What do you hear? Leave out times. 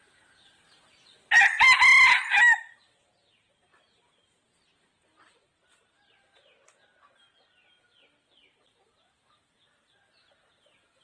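Red junglefowl decoy rooster crowing.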